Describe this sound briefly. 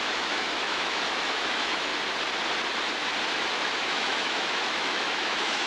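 Waterfall pouring over smooth rock: a steady rush of falling water with no breaks or distinct splashes.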